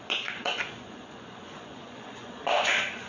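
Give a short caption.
Batter being emptied from a plastic mixing bowl into a glass baking dish.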